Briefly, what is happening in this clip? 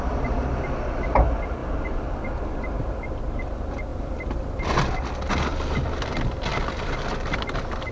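Car cabin.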